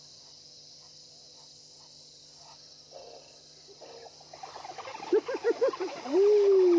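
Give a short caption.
Spotted hyenas and African wild dogs calling at each other in a standoff, over a steady chirring of crickets.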